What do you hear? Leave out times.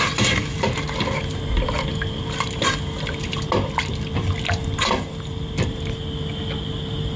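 Wooden spoon stirring water in a stainless steel saucepan: liquid sloshing, with irregular taps and knocks of the spoon against the pot.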